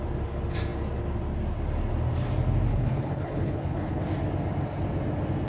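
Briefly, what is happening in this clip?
New Flyer XD40 Xcelsior diesel city bus running steadily.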